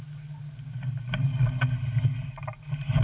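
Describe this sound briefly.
Schooner under way, heard from a camera high on the fore gaff.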